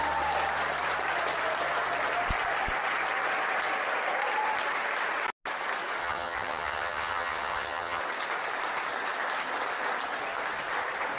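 Large audience applauding in a concert hall. The sound cuts out for an instant about five seconds in, then the applause carries on.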